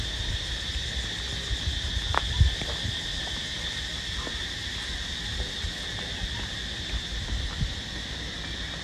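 Insects droning steadily at a high, even pitch, with a few faint ticks and a low rumble underneath.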